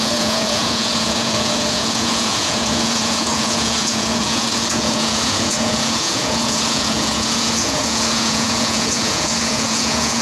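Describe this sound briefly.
Ajax self-loading concrete mixer running steadily with a constant hum, its drum turning as it discharges wet concrete down the chute.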